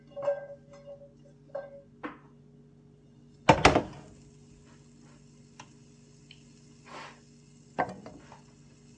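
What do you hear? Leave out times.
Spatula clinking and scraping against a hot frying pan as frozen steak pieces are stirred, several clinks with a short metallic ring.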